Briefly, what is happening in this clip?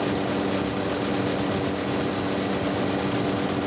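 Helicopter engine and rotor noise heard from inside the cabin in flight: a steady drone with several held tones over a constant hiss.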